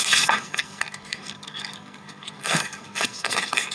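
Patterned paper panel being handled and taped on the back: short rustles, scrapes and clicks of paper and tape. The loudest comes about half a second in, with a quiet spell in the middle.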